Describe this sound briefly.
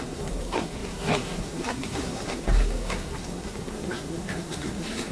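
Close-miked eating sounds.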